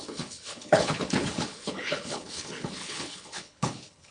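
People scuffling at close quarters: clothes and bedding rustling, with a few sharper knocks about a second in and again near the end.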